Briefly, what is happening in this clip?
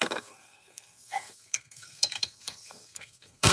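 A power tool works on the clutch pressure plate bolts, in two stretches of steady whirring.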